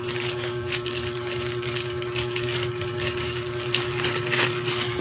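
Steady motor-like hum with one constant tone underneath, and light rustling with a few sharp clicks near the end as a plastic-bagged package is handled.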